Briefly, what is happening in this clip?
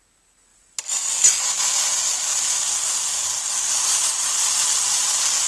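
Clockwork spring motor of a 1950s Japanese wind-up toy dog in a basket, whirring steadily, with a couple of sharp clicks.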